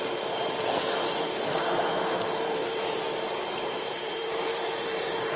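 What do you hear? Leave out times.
Milwaukee M18 FUEL 2-gallon cordless wet/dry vac (0880-20) running steadily with a constant motor whine over the rush of air, its floor nozzle sucking sawdust off a wooden board.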